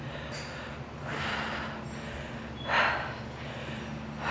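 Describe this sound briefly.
A woman breathing out hard with the effort of dumbbell reverse lunges.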